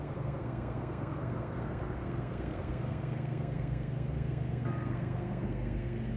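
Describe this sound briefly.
Steady, unbroken engine drone with a low hum.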